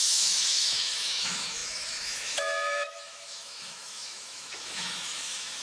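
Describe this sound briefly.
Narrow-gauge steam locomotives standing with a loud, steady hiss of escaping steam.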